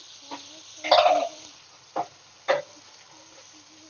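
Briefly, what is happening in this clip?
Tomato and green-chilli masala sizzling in hot oil in a metal kadhai, the sizzle slowly dying down as it cooks.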